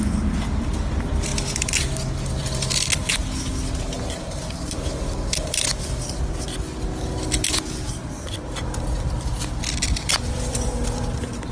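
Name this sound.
knife carving wood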